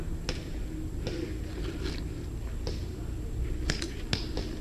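Scattered short, sharp clicks and snaps, several close together about three and a half seconds in, over a steady low rumble.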